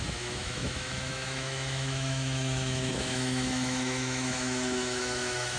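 Electric sander running steadily with 1200-grit paper, sanding plexiglass: an even motor hum with a clear pitch that sets in just after the start.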